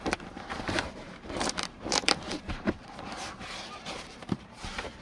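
Hands rubbing and tugging at car carpet and interior trim: scratchy rasps and small clicks, loudest in a cluster about two seconds in.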